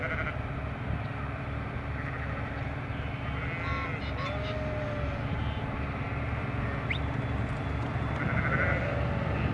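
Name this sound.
sheep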